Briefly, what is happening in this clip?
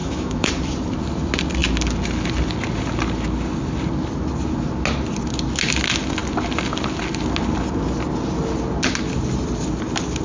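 Blocks of gym chalk (magnesium carbonate) coated in powdered charcoal being crushed and crumbled by hand: a dozen or so sharp cracks and crunches at irregular intervals as the blocks break apart.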